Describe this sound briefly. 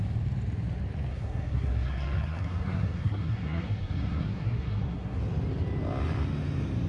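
Motocross dirt bike engines running on the track.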